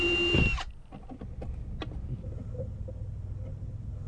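Cordless drill/driver backing a screw out of an electrical junction box. Its motor gives one steady whine for about a second, followed by light clicks and handling as the old thermostat and its wiring are pulled from the box.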